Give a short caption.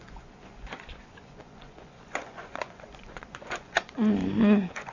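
Plastic food trays and their wrappers crinkling and clicking as they are handled and opened.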